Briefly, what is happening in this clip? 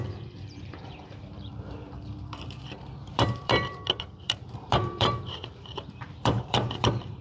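Hammer striking a flat-tip screwdriver to knock the locking tabs off steel fifth wheel mounting bolts: sharp metallic clinks in bunches of a few blows with short pauses between, some blows leaving a brief ring.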